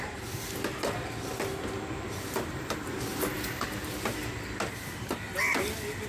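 Plastic toy tricycle rolling over brick pavers: a steady low rumble from the hard plastic wheels with irregular clicks and knocks as they cross the paving joints.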